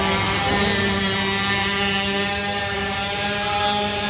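Youth racing ATV's engine running hard at a steady pitch as the quad rounds a dirt flat-track.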